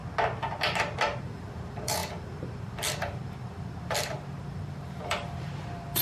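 Irregular metallic clicks and taps of hand tools and small parts as the new carburetor's 10 mm mounting nuts on a Predator 212cc engine are snugged down and the throttle linkage is handled, about one a second. Near the end there is a brighter metal clink that rings briefly. A steady low hum runs underneath.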